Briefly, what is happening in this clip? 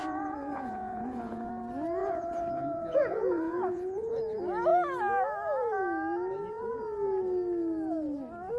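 Several grey wolves howling together in chorus: long drawn-out notes that overlap, sliding up and down in pitch, with new howls taking over after brief breaks.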